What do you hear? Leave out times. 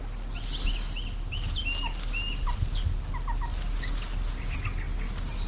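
Banded mongooses giving faint, quick high-pitched chirps and squeaks, several in a row.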